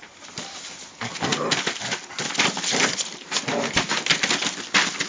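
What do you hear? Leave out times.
A puppy and an adult dog play-wrestling: irregular scuffling and scrabbling on the floor, mixed with small vocal noises from the dogs now and then.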